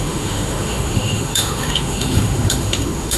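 Low, steady background noise with four small sharp clicks spread over a few seconds, the second one the loudest.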